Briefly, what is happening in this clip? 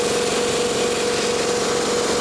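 Abrasive blasting in a blast cabinet: the blast gun gives a loud, steady hiss of compressed air and grit.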